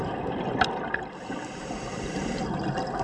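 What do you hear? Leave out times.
Scuba diver breathing through a regulator underwater.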